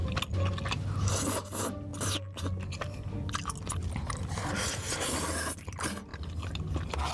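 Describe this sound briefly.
Close-miked mukbang eating sounds: chewing of soft, sauce-coated tteokbokki rice cakes, with wet smacking mouth sounds and many small clicks, and several louder wet bursts.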